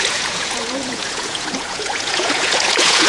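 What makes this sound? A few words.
sea waves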